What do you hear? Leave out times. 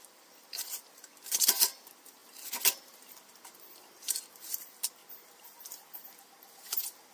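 Raw chicken being cut into pieces with a large curved knife in a stainless steel bowl: irregular cuts, scrapes and clinks of the blade against meat, bone and the metal bowl.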